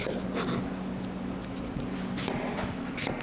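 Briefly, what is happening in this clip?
Chef's knife slicing an Asian pear on a plastic cutting board, each stroke ending in a sharp tap on the board.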